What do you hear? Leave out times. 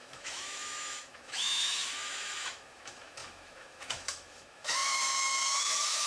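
Cordless electric screwdriver running in three short bursts, the third the longest and loudest, backing out the pin and tie-rod screws of an RC truck's steering knuckle.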